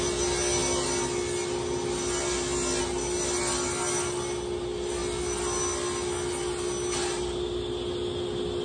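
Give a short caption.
Table saw running steadily.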